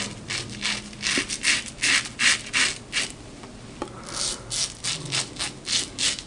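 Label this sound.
safety razor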